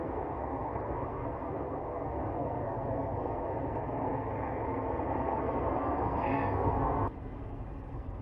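A steady rushing noise that swells slightly, then cuts off abruptly about seven seconds in, leaving a fainter hiss.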